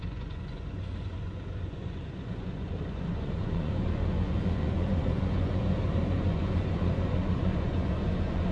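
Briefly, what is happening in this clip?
Diesel engine of a truck loaded with acacia logs, running under load as it crawls along a muddy dirt track.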